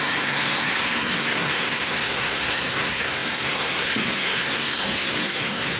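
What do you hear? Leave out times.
Model trains running on the layout's track: a steady hiss of wheels and motors, with a few light clicks.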